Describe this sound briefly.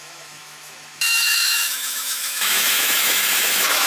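Corded electric drill running in a series of short edited clips, the motor's steady whine starting and stopping abruptly at each cut.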